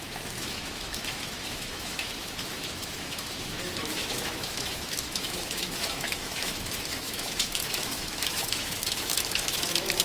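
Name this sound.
rain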